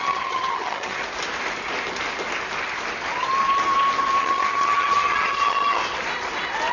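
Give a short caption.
Audience and band members applauding.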